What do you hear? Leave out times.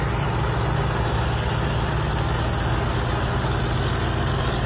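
Tractor diesel engines running steadily as tractors pull a loaded grain trolley along a muddy field track.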